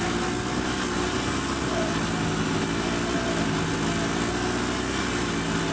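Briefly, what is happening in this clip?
A 1970s Sears riding mower and a Polaris 250 ATV running hard against each other in a pull, their small engines under load with the pitch wavering up and down.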